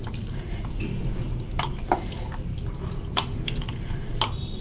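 Wooden spatula stirring a thick mutton and vegetable gravy in an aluminium pressure cooker pot, giving a few light, irregular clicks and taps against the pot.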